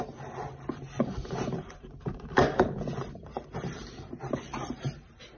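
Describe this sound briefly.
Plastic parts of a new cordless jigsaw being handled and fitted, with a clear plastic base cover and dust adapter among them. Irregular rustling, rubbing and scraping, with a few sharp plastic clicks.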